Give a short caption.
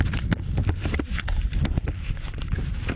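Snowmobile running through deep powder: a heavy low rumble of engine and wind buffeting the microphone, with a steady crackle of snow spraying over the hood and striking the camera.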